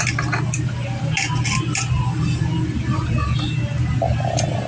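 Multimeter probe tips clicking and scraping against solder joints on a circuit board: a few faint, scattered clicks over a low steady hum.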